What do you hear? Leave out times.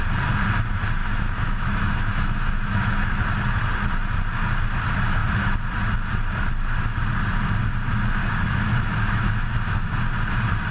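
BMW E92 M3's V8 engine running steadily while cruising at road speed, with a constant rush of road and wind noise, heard from a hood-mounted camera.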